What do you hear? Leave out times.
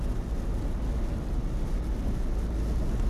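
Car driving on a rain-soaked expressway, heard from inside the cabin: a steady low rumble of road and tyre noise with rain on the car.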